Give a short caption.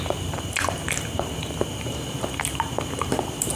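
Close-miked chewing of soft, ripe small bananas, with many short wet mouth clicks and smacks.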